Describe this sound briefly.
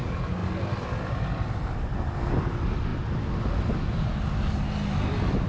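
Steady low rumble of heavy truck engines running.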